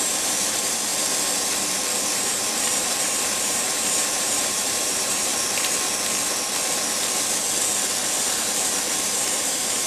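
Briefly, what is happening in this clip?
Airbrush spraying Alclad II Chrome lacquer: a steady hiss of compressed air and paint mist, unbroken throughout.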